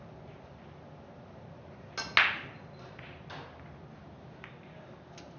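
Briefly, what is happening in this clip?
Break shot in Chinese eight-ball (heyball).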